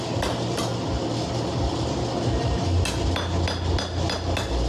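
Hand hammer striking a hot knife blade on a post anvil during forging: three quick blows, a pause of about two seconds, then a run of six blows at about three a second, each a sharp metallic strike.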